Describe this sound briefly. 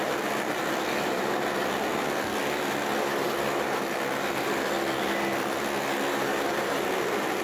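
Several motorcycle engines running hard together as the bikes circle the vertical wooden wall of a well-of-death drum, a loud, steady, unbroken drone.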